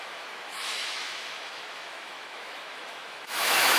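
Steady, even outdoor city background noise with no distinct events. Near the end it cuts abruptly to a much louder, busier bus-station noise.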